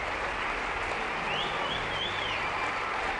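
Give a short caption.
Sustained applause from a large theatre audience at a curtain call, steady throughout, with a few voices calling out over it.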